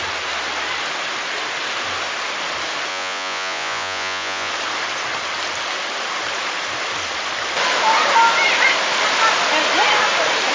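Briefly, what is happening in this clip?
Shallow river rushing steadily over rocks and stones.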